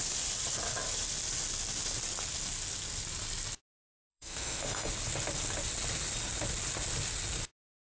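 Shallots and sliced red chilies sizzling as they fry in butter in a nonstick wok, stirred with a ladle that taps and scrapes against the pan a few times. The sizzle fades slowly at first, and the sound cuts out completely twice for about half a second.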